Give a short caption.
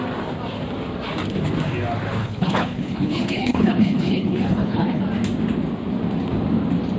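Indistinct voices of people close by, over a low rumble, broken by a few sharp knocks.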